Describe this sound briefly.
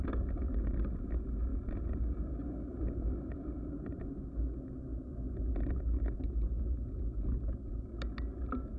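Wind rumble and buffeting on the microphone of a moving action camera, with scattered clicks and knocks from the camera's mount.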